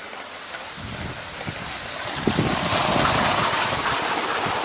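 Gauge 1 live-steam model locomotive and its coaches running past on garden track: a steam hiss and the rattle of wheels on the rails, growing louder as the train nears and loudest about three and a half seconds in.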